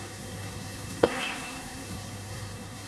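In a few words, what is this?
utensil clink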